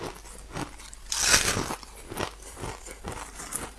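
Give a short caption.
Biting into and chewing a frozen block of crushed ice: a dense crackle of small ice snaps.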